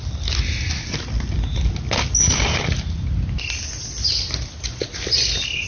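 Soft rustling and crackling of dry leaf litter on a forest floor, with a few scattered sharp cracks. Faint, short, high chirps come and go in the background.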